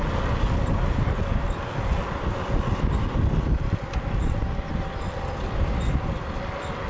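Wind buffeting the microphone of a bike-mounted action camera while riding along a paved highway, with a steady rumble of tyres on asphalt underneath.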